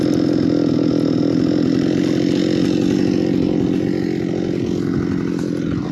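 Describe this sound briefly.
Shindaiwa 757 two-stroke chainsaw running steadily.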